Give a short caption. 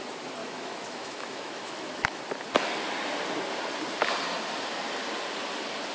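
Steady rain.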